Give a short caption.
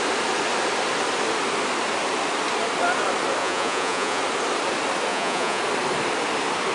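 Trevi Fountain's water cascading over its rock ledges into the basin: a steady, even rush of falling water.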